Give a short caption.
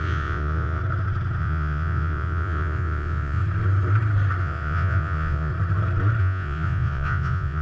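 Snowmobile engine running as the sled crosses the ice, a steady low drone.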